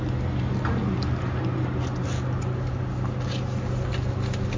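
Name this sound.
puppy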